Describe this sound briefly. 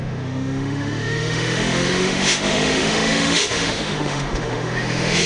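Turbocharged Subaru EJ20G flat-four accelerating hard under boost, heard from inside the cabin.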